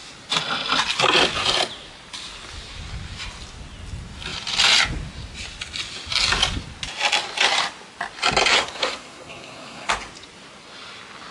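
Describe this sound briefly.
Small steel trowel tapping and scraping on stone and wet mortar while pointing the gaps in a stone foundation: irregular sharp metallic clicks with a few short scrapes.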